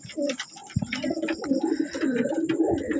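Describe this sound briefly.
Domestic pigeons cooing in a loft, several low, throaty, warbling coos overlapping and repeating, with scattered light clicks and taps among them.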